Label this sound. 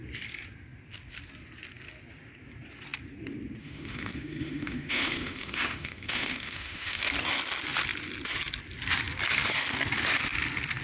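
dry leaves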